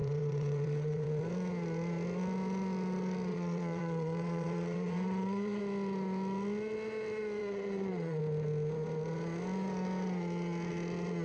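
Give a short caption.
Two-stroke gas engine of a Pro Boat Zelos 48 RC boat, heard loud and close.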